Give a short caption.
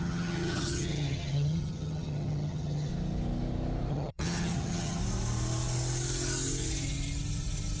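Dodge Challenger Scat Pack's 6.4-litre HEMI V8, on a fresh Diablo performance tune, accelerating hard.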